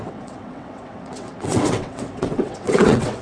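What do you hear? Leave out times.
Cardboard packaging of a studio monitor being handled and opened by hand: scattered knocks and scrapes of the boxes and flaps.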